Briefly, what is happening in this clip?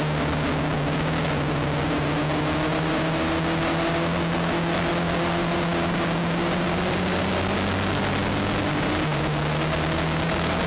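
Spec Racer Ford's four-cylinder engine running hard at high revs, heard from the cockpit, its pitch dipping and climbing a few times and otherwise holding steady. A constant rush of wind and road noise runs under it, and the recording is overloaded throughout.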